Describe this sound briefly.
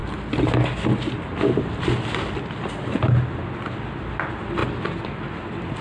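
Cardboard packing being handled: flat cardboard pieces and box flaps rustling and knocking in irregular bursts.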